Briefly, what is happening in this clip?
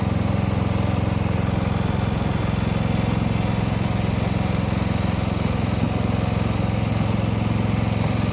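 MTD riding lawn tractor's engine running steadily while it pushes a home-made wooden snow plow through snow.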